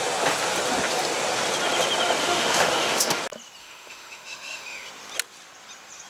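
A loud, steady rushing noise cuts off suddenly about three and a half seconds in. After it, birds chirp faintly and repeatedly, with a single sharp click about five seconds in.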